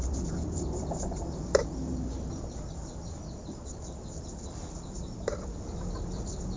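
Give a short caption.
A few sharp clicks and taps of compressor-head parts being handled.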